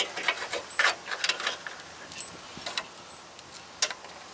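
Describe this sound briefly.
Irregular metal clicks and clinks of a steel boat-trailer coupler latch and its locking pin being handled and fitted.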